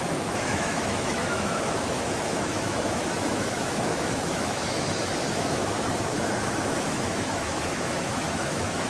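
Steady rush of water from a waterfall and river.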